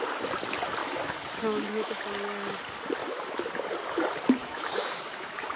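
River water swishing and gurgling around a poled raft, with scattered small knocks and one sharp thump about four seconds in. A brief low hum sounds about one and a half seconds in.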